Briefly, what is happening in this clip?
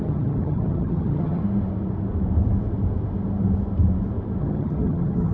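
Car driving at a steady speed, heard from inside the cabin.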